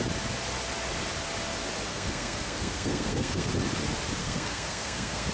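Large waterfall, about 72 metres high, crashing down close by: a steady, loud rushing of falling water.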